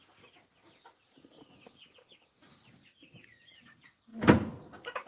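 Chickens clucking, a run of short calls with a louder burst near the end, and a sudden loud rustling bump a little past the middle, most likely a hand going into the hay-and-fur nest.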